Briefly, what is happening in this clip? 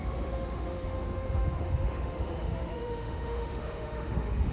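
Onboard running sound of a JR East E233-5000 series electric train slowing for a station: traction motor whine falls steadily in pitch over a constant wheel and track rumble.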